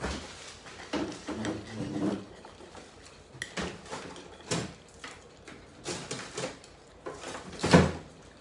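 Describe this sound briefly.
Knife and fork clinking and scraping on a ceramic plate as a stuffed piadina is cut, in irregular taps.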